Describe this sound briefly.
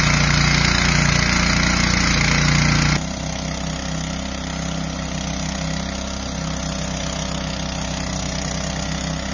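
Small petrol engine of a tracked radio-controlled mower running steadily.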